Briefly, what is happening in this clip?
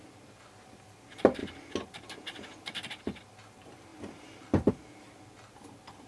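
Scattered clicks and knocks of hand tools and a small metal fitting being handled on a workbench: pliers gripping a brass horn part while another tool works at it.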